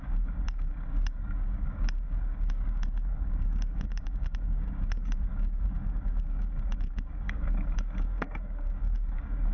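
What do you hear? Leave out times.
Mountain bike riding fast over a dirt trail, heard from a camera mounted on the bike: a loud, steady rumble of tyres and wind on the microphone, with constant small rattles and clicks as the bike jolts over rough ground.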